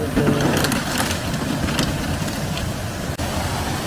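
Spring water running steadily from taps into plastic bottles, with sharp knocks as plastic bottles in a crate are handled. Near the end a small waterfall splashes.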